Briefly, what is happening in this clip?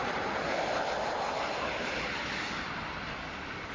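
Wren model gas-turbine jet in a radio-controlled Bluebird jet boat, running flat out as the boat laps the water.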